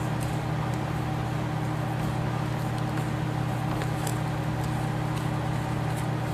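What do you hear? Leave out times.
A steady low electrical or mechanical hum with a few fixed tones above it. Over it come faint scratchy rustles of gloved hands working dry powder in a plastic tub.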